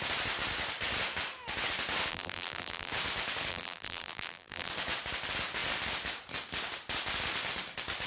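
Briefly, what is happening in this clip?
Phoenix Fireworks Lucky Taal Volcano crackling cone fountain burning: a loud, steady hiss of spraying sparks shot through with dense rapid crackling pops.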